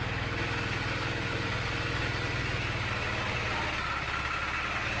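Small 5.5 hp single-cylinder petrol engine running steadily under load, driving a horizontal pellet mill as it extrudes feed pellets through its die.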